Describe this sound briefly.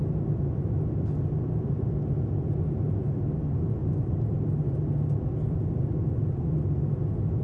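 Steady cabin noise of a Boeing 787-9 at cruise altitude: an unbroken rush of airflow and engine sound, heaviest in the low range, holding at a constant level.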